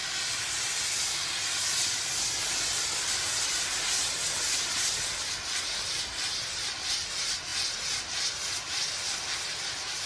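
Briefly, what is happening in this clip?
Anar (Diwali fountain fireworks) burning.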